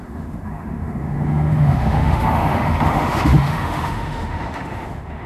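A motor vehicle passing by: a low engine hum swells over a couple of seconds, is loudest in the middle with a brief sharper peak about three and a half seconds in, then fades away.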